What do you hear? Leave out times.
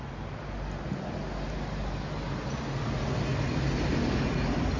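A motor vehicle passing on the road.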